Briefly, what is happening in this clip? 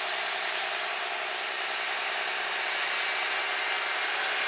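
Terra-Gator 8133 slurry applicator's diesel engine running steadily under load while it pulls its slurry injector through the soil. It grows steadily louder as the machine comes closer.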